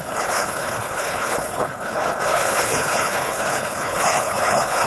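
TNT Fireworks 'Sunshine' fountain firework spraying sparks with a steady hiss, with one sharp pop about two seconds in.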